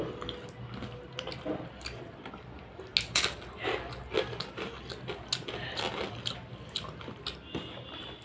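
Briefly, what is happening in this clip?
Close-up eating sounds: chewing and crunching a mouthful of rice with fried vegetables eaten by hand, with many small wet mouth clicks.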